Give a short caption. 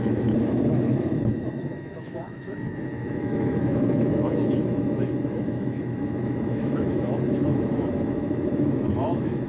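Steady hum and rolling rumble of a model train's motor car running along the track, carried straight into the camera clamped to it by a magnet, with a few sharp clicks along the way.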